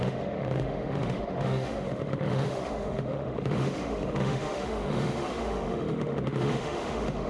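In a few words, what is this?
chainsaw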